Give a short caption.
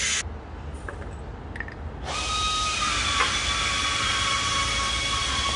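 Several long bursts of a hissing, whirring power tool over a steady low hum; during some bursts a whine falls in pitch as the tool runs.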